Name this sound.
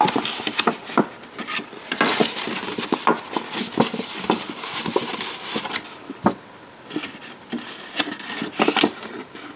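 scissors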